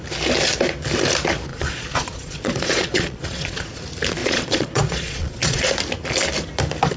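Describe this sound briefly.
Slime being pressed and squished by hand. First come a few separate squelching presses on a clear jelly slime.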